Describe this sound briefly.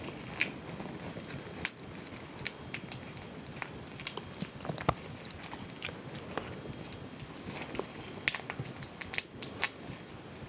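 Shells of small sauce-coated mala crayfish cracking and snapping as they are pulled apart by gloved hands, in irregular sharp clicks.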